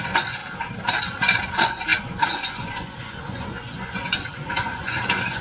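John Deere 348 square baler running while baling hay: its mechanism rattles and clanks with frequent irregular knocks, busiest in the first half, over a steady mechanical drone.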